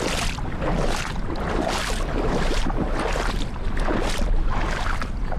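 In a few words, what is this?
footsteps in water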